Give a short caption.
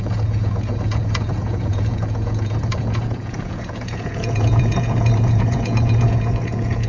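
Electric anchor windlass running as chain pays out over the bow roller, a steady motor hum with scattered clinks of chain links.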